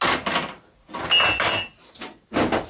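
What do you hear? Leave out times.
Sheet-metal side panel of a PC tower case being worked loose and slid off: a run of clunks, scrapes and rattles.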